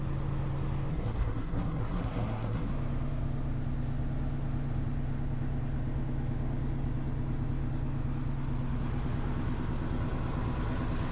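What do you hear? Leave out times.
Heavy truck's diesel engine running steadily at raised idle, around 1,000 rpm, during a parked DPF regeneration, started because the particulate filter's soot level is high.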